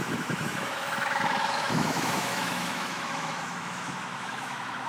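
Freeway traffic noise: vehicles going by, with a louder swell about two seconds in.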